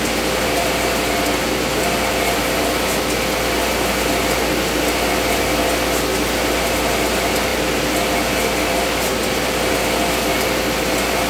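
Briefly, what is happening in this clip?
Canon Océ Colorado 1650 UVgel wide-format printer running mid-print: a steady mechanical hum with a constant tone over it.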